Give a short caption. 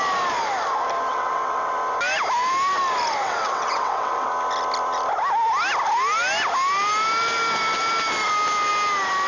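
Cab of a 1956 Dodge Power Wagon on the road: a high-pitched whine from the truck's gearing, rising and falling in pitch with road speed.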